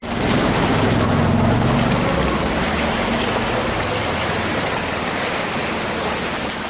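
Floodwater rushing down a flooded street, a steady noisy wash. A low rumble is strongest for the first few seconds after a brief break in the sound near the start.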